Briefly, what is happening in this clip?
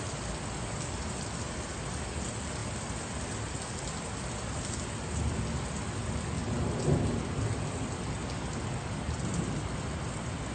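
Very heavy rain pouring onto a lawn and wet pavement.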